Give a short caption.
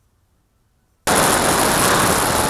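Airflow rushing over an onboard camera on a radio-control Me 163 Komet model.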